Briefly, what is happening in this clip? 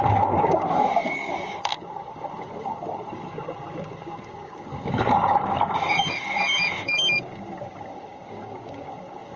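Scuba diver breathing through a regulator underwater.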